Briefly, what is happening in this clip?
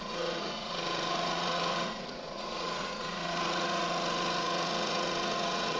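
Proxxon DSH scroll saw running, its blade cutting 2 mm aluminium sheet: a loud, steady mechanical noise with a high ring in it, dipping briefly several times as the cut eases.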